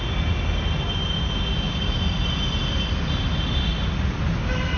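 Road traffic stopped in a jam: a steady low rumble of idling motorbike and car engines close by. A horn-like tone sounds near the end.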